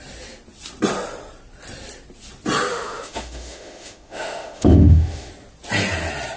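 A man breathing hard after heavy exercise, with sharp exhalations every second or two. One heavy thump on the floor about four and a half seconds in is the loudest sound.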